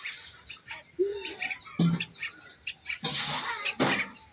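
Birds chirping in short, high calls, one of them a quick upward sweep. A low knock comes about two seconds in, and a burst of noise lasting about a second comes near the end.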